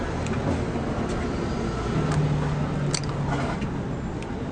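Eggs cracked by hand onto a hot griddle pan: several sharp shell cracks and soft squishes, the loudest crack about two and a half seconds in, over a steady background hiss.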